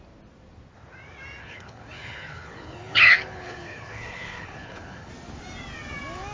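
Several cats meowing, their calls overlapping at different pitches, with one short, louder harsh cry about three seconds in.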